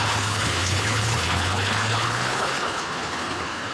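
A car on a wet road: a low engine hum under a steady hiss of tyres on wet tarmac, the hum dropping out about halfway and the whole sound slowly fading after that.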